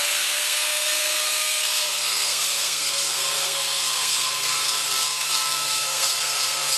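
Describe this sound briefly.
Angle grinder starting up and grinding a steel piece flat, the motor's steady whine under a loud grinding hiss.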